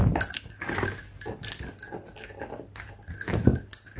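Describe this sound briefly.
Lace bobbins clicking and knocking against each other as they are crossed and twisted to work bobbin lace in cloth stitch, in irregular runs of light clicks.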